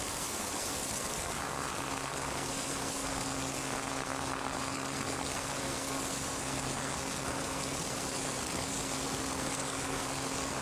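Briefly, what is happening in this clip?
Small model-airplane engine and propeller running steadily in flight, heard close up from a camera mounted beside it, with wind noise.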